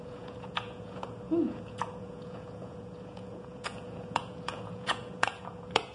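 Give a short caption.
Metal spoon clicking and scraping against a glass plate of pomegranate seeds at irregular moments, with chewing of the juicy seeds, over a steady background hum.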